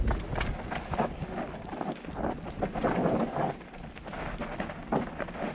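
Mountain bike tyres skidding and crunching over loose dirt and stones on a steep descent, with many small clattering hits from the bike over the rough ground. A low rumble of wind on the camera microphone runs underneath, heaviest at the start.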